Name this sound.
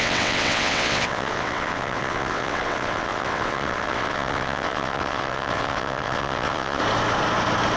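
truck engine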